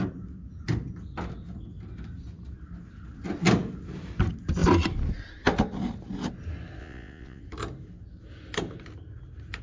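Irregular knocks and clunks of hard objects being handled, about fifteen of them, unevenly spaced and sometimes two close together, with a brief scrape just past the middle.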